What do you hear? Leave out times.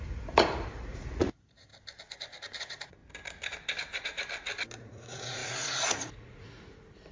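Hand work on metal in several short takes.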